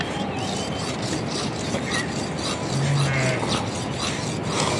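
A curved steel blade being sharpened on a rock: rhythmic scraping strokes, about three a second.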